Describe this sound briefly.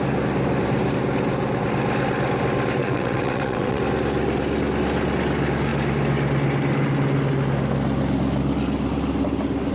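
Alsthom diesel-electric locomotive of a passenger train approaching and passing close by.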